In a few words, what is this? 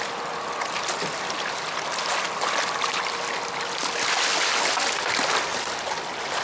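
fish splashing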